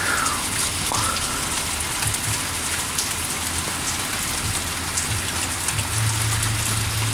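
Steady rain falling, with scattered faint drop ticks. A brief whistle-like chirp comes about a second in, and a low hum swells near the end.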